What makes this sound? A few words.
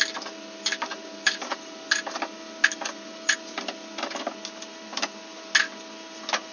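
hammer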